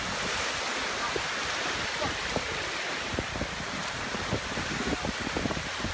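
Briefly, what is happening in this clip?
Surf washing in and breaking over the shallows, with wind buffeting the phone's microphone.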